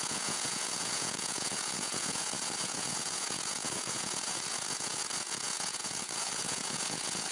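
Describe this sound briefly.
A fountain firework set in a laptop spraying sparks: a loud, continuous hiss packed with fast crackles.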